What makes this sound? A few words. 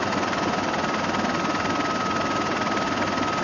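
helicopter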